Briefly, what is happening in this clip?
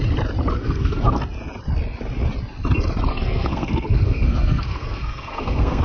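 Wind buffeting the microphone of a mountain bike riding a rough trail, with a steady rumble and a dense clatter of small knocks from the tyres and bike over rocks and roots.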